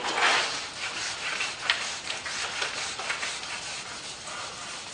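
Hand-held foam pads rubbing over a car's painted quarter panel: swishing strokes, strongest in the first second, then softer steady rubbing.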